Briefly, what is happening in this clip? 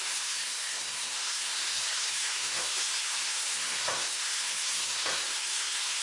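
Chicken thigh pieces in a marinade sauce sizzling steadily in hot oil in a frying pan, stirred now and then with a silicone spatula, with a few light taps.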